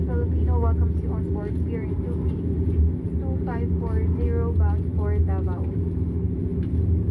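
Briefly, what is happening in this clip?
Steady low drone in the cabin of a parked Dash 8-400 turboprop airliner.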